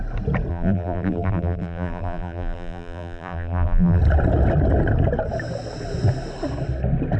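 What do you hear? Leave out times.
Scuba diver breathing through a regulator underwater.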